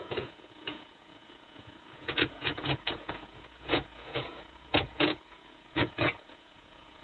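Utility knife blade cutting through padded upholstery fabric: about fifteen short, faint cutting strokes in irregular clusters, with pauses between.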